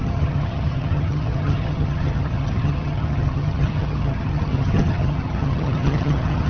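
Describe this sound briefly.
Cycling ambience on a Brompton folding bicycle: a steady low rumble.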